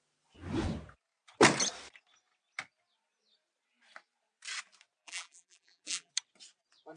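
A door being opened and shut: a heavy thump, then a louder bang and a latch click. A string of short light steps follows, roughly two a second.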